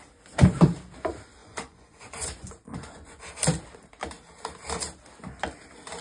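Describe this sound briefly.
Drawknife and spruce stick being handled at a wooden shaving horse: a series of irregular short wooden knocks and brief scrapes.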